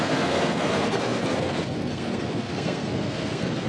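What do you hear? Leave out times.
Sea surf breaking and washing on a beach, a steady rushing with wind buffeting the microphone.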